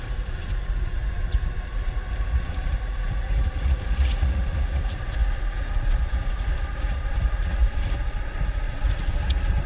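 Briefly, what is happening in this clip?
Electric bike motor whining steadily as the bike rides along, its pitch drifting slowly up and down with speed, over a low rumble of wind on the microphone.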